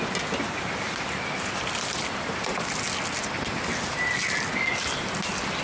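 Light clicks and knocks of a metal cooking pot being uncovered and its cooked rice stirred with a wooden spoon, the sharpest knock a little before halfway and another near the end. A short high chirp sounds about three-quarters of the way in.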